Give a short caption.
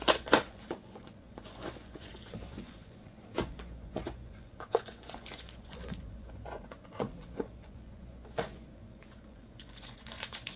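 Panini Elements football card box and its packaging being opened by hand: the wrapper crinkles and tears, the cardboard rustles, and the cards slide and tap in scattered short bursts.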